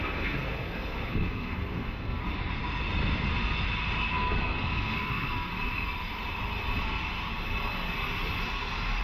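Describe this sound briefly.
Steady outdoor street noise: a continuous low rumble with a faint drone throughout.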